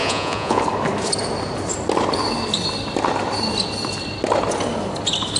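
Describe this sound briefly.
Tennis rally on an indoor hard court: racket strikes and ball bounces at a steady rally pace.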